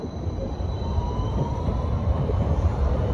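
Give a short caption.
Berlin U-Bahn train pulling out of a station and accelerating away.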